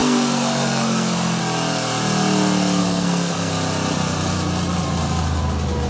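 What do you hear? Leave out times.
Dirt-track race car engine on a chassis dyno: idling.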